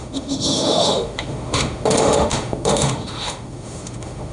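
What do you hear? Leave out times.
Plastic LEGO pieces being handled and pressed together: scattered sharp clicks and snaps.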